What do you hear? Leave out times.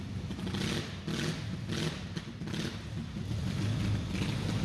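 Vintage motorcycle engine running loud and being revved inside a wooden wall-of-death drum.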